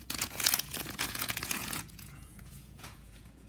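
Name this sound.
card pack wrapper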